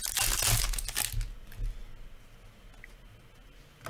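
Foil wrapper of an Upper Deck Ice hockey card pack torn open and crinkled for about a second, then a few light ticks as the cards are handled.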